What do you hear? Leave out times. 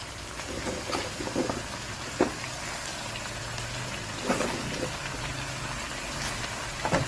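Kangkong (water spinach) stir-frying in a pan over rendered pork fat: a steady sizzle, broken by irregular clacks and crackles as the greens are tossed.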